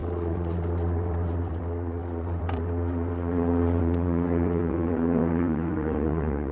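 Steady engine drone, a low hum with pitched overtones that slowly shift up and down, with one sharp click about two and a half seconds in.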